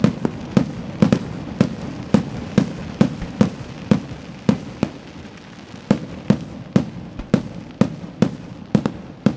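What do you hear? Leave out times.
Fireworks display.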